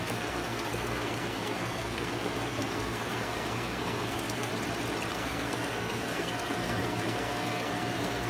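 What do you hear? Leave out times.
Aquarium water pump and filter running: a steady watery hiss with a constant low hum.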